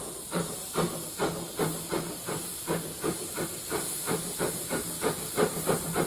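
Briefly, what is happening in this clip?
LBSC A1 Terrier tank engine No. 72 Fenchurch pulling away with a train.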